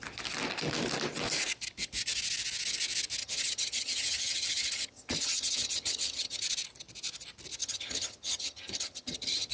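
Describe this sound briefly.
Felt-tip marker colouring on paper: a dry, scratchy rubbing of quick back-and-forth strokes.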